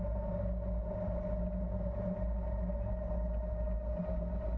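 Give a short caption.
A tank's engine running steadily as the tank drives through the streets: a loud, even drone with a constant higher-pitched hum over the low rumble.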